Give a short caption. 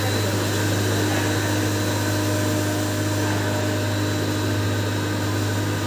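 Sugar pulverizer running steadily while grinding granulated sugar into fine powder: a constant low motor hum under an even whirring rush of the mill and its air stream.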